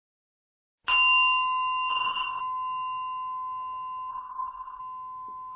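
A single bell-like chime, struck once about half a second in and left to ring on one clear tone with fainter higher overtones, fading slowly. It marks the break before the next set of readings.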